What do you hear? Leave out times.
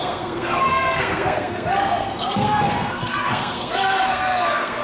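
Live game sound of a basketball being dribbled on a wood gym court, with players' and bench voices echoing in a large hall and a steady low hum underneath.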